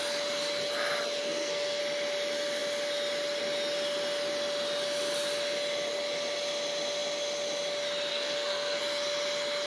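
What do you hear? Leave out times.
Shop vacuum running steadily with a constant motor whine, sucking sand from a storage box.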